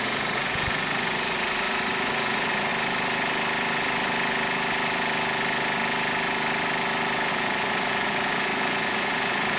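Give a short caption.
Hatz E95 air-cooled diesel engine started with its electric starter.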